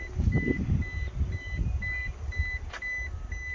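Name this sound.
car warning chime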